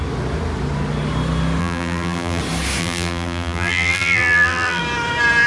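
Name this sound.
cat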